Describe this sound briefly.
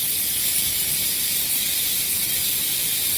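40 kHz ultrasonic cleaner, driven by a full-wave PWM board, running with its water cavitating: a steady high-pitched hiss. A sheet of heavy kitchen foil held in the bath is being pitted through by the cavitation.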